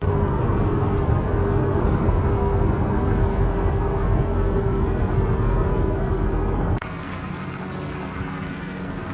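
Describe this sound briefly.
Van driving at highway speed, heard from inside the cabin: loud, steady road and engine rumble with a steady hum.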